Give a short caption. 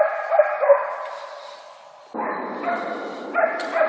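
Hunting dogs barking and baying repeatedly in quick bursts, as they drive wild boar through the forest.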